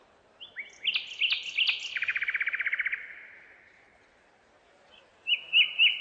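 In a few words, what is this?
bird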